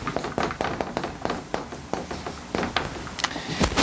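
Writing on a board: a busy run of short taps and scratchy strokes as the sentence is written out.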